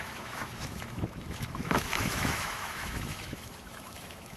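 Water splashing and churning as a capsized sea kayak is rolled back upright with a paddle sweep and hip snap, the loudest splashing about two seconds in, then settling to lapping water. Wind on the microphone throughout.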